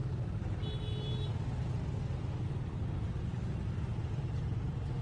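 Motorbike traffic crawling in a jam: a steady, loud, low engine rumble from the scooters all around. A short high beep sounds about a second in.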